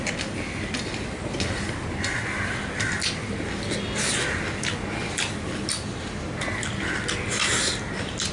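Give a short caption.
Fingers picking at and gathering mashed pomelo pulp on a stainless steel plate.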